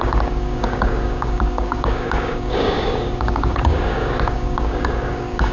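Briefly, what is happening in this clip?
Typing on a MacBook laptop keyboard: irregular runs of quick key clicks with short pauses, over a steady electrical hum.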